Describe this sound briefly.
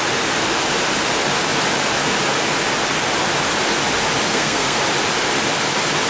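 Heavy rain pelting a flooded street, a steady hiss of drops hitting standing water.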